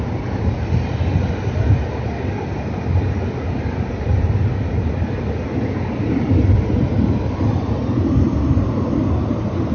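Distant ocean surf breaking on a sandy, rocky beach: a steady low rush with irregular low rumbles, swelling slightly in the second half.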